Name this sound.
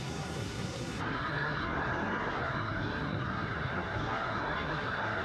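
motorcycle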